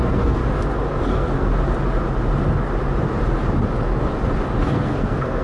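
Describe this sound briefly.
Car running along a road, heard from inside the cabin: a steady engine hum and road noise with some wind on the microphone.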